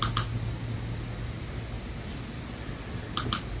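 Two pairs of faint, sharp computer mouse clicks, one just after the start and one about three and a half seconds in, against near-silent room tone.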